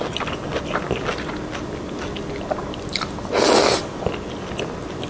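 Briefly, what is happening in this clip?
Close-miked eating of kimchi angel hair pasta: a steady run of soft, wet chewing and mouth clicks, with about six louder short slurps of noodles spread through it.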